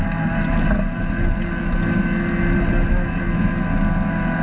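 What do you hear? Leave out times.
Dodge Neon race car's four-cylinder engine pulling hard at high revs, heard from inside the caged cabin, its pitch climbing slowly and steadily through one long stretch of throttle.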